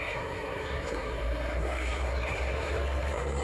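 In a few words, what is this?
diesel locomotive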